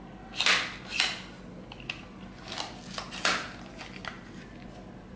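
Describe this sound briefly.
Plastic parts of a clamp-type phone holder being handled and fitted together: scattered clicks, rattles and scrapes as the arm's joint and knob are worked against the cradle.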